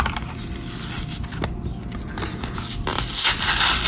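Clear plastic blister of a Pokémon card pack being pried off its cardboard backing, with crackling and rustling, then the card backing tearing loudly a little after three seconds in.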